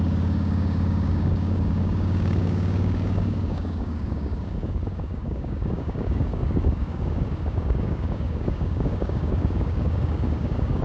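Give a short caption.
Motorcycle engine running at a steady cruising speed under a rushing noise of wind and road.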